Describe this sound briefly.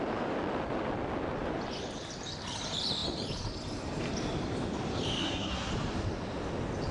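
Go-kart running at racing speed, engine noise and wind rushing over the kart-mounted camera's microphone throughout, with short high-pitched squeals several times as the tyres slide through the corners on the concrete track.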